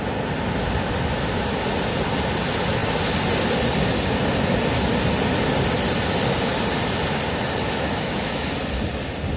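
Ocean surf: small waves breaking and washing up a sandy beach, a steady rushing that swells in the middle and eases near the end.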